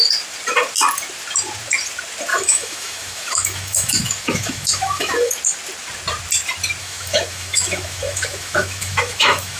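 Mouth sounds of someone eating chicken with her hands: scattered small wet clicks and smacks of chewing. A low steady hum comes in about three and a half seconds in.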